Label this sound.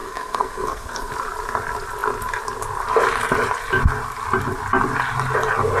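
frying food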